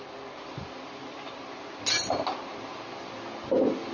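Two sharp metallic clinks: the first, about two seconds in, is bright and briefly ringing; the second, near the end, is duller. A metal hand tool knocking against metal.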